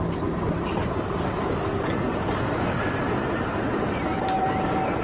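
Railway passenger coaches rolling past close by, their wheels clicking over rail joints, with a brief wheel squeal about four and a half seconds in.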